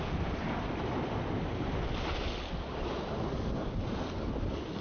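Sea waves washing against a rocky shore, with wind buffeting the microphone; a louder surge comes about two seconds in.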